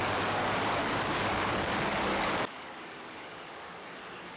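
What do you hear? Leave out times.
Military helicopters running at close range on a ship's flight deck.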